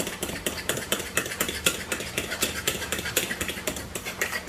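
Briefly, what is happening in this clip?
A metal fork beating waffle batter in a glass bowl.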